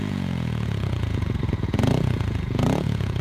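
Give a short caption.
Beta RR 125 LC single-cylinder enduro engine revved again and again through its open exhaust with the dB-killer removed, each blip rising and falling in pitch.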